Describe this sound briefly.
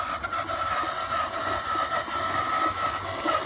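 Electric motors of a homemade robotic lawn mower running with a steady whine, growing louder as it comes closer.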